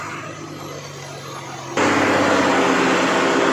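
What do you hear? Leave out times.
Heavy diesel vehicle engine running while climbing a hairpin bend on a ghat road, heard from inside the cab.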